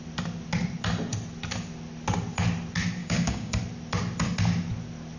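Typing on a computer keyboard: quick, irregular key clicks that stop near the end.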